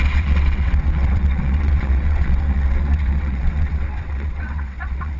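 Off-road 4x4 driving across desert sand: a heavy low rumble of engine and wind buffeting picked up by a bonnet-mounted camera, getting quieter over the last second or so.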